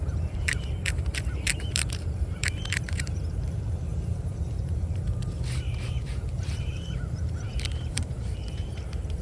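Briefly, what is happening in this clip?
Hand scrubbing of a small stone grave marker with a brush.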